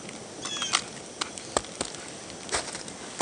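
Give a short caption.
Scattered clicks and crinkles of a foil food pouch being handled.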